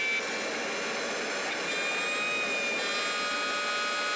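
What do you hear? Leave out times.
Mack truck's diesel engine running at a steady speed.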